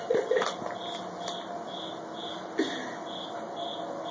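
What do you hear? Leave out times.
Scattered crinkles and clicks of a small plastic bag of catnip as a cat bites and licks at it.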